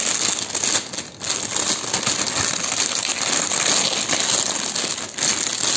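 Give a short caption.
Bubble wrap and a thin plastic bag crinkling and rustling as hands unwrap a camera kit lens.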